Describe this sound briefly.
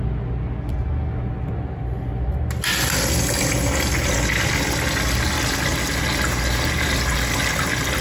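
Urinal's chrome flushometer valve flushing.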